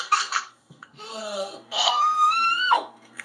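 Laughing at first, then a high-pitched squeal lasting about a second that rises slightly in pitch and drops off sharply.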